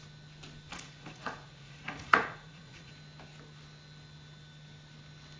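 A kamishibai card being slid out of its wooden butai frame: a run of light scrapes and rubs with one sharper knock about two seconds in. A steady low hum lies underneath.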